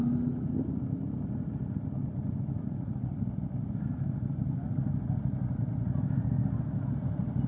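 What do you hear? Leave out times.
A 2015 Triumph America's 865cc parallel-twin engine running at low revs while riding slowly.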